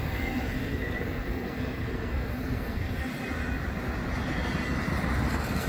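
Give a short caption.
Norfolk Southern double-stack intermodal train's well cars rolling past close by.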